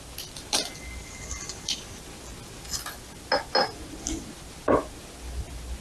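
A few faint, sharp clicks and ticks, two close together about three and a half seconds in: fine akadama and lava bonsai soil being spooned from a small scoop into a tiny unglazed bonsai pot, the grains and the scoop tapping against the pot.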